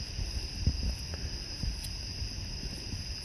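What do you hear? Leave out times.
Occasional light clicks and knocks from locking pliers and a steering box being handled as its input shaft is turned by hand, over a steady chorus of crickets.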